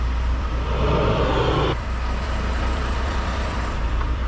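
Truck engine running steadily with a low drone. About a second in, a short rushing noise joins it and stops abruptly a second later.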